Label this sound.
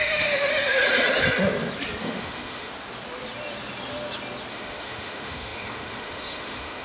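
horse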